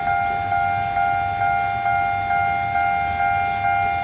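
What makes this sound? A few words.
crossing bell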